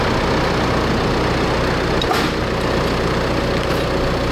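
A vehicle engine idling steadily, with a few short sharp knocks: one about halfway through and two close together near the end.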